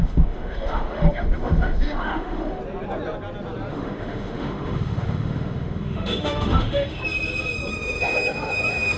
The Mall Road, Mussoorie, Uttarakhand, Inde - Bus & Taxi Station - Mussoree
Bus & Taxi Station - Mussoree
Ambiance
Uttarakhand, India, 30 May